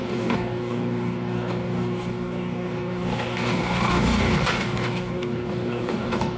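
Food processor motor running with a steady hum while red cabbage is fed down the feed tube. About three and a half seconds in, a louder, coarse grinding lasting about a second as cabbage pressed down with the pusher is shredded by the disc.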